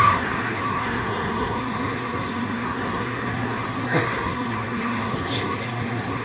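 A short, loud blast from a handheld air horn, under a second long, its pitch sliding up, holding and dropping away. Afterwards a steady high insect whine, with a single click near four and a half seconds in.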